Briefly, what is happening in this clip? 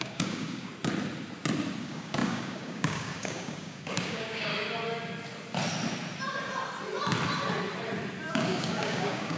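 Basketballs bouncing on a hardwood gym floor: about a dozen irregular thuds, echoing in the hall, under the indistinct voices of the players.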